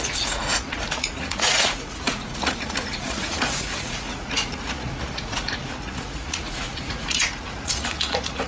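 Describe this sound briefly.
Close-up chewing and biting of spicy chicken feet in chili oil: irregular wet smacks, clicks and small crunches as the skin and joints are gnawed, over a faint low hum.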